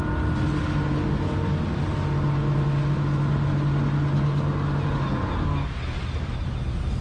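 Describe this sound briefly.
A twin-V8 jet boat's engines running under way over a loud low rumble.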